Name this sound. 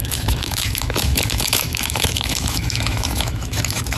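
card pack wrapper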